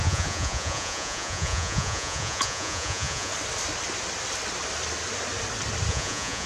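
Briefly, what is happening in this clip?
Steady rushing hiss of flowing water.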